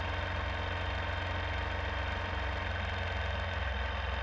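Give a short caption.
Ural Classic sidecar motorcycle's air-cooled boxer-twin engine running steadily while riding at an even speed.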